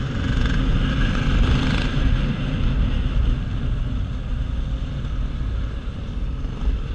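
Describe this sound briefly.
Motorcycle riding on the road.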